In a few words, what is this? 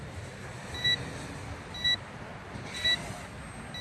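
transmitter timer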